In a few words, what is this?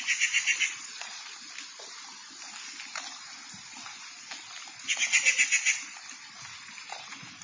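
animal call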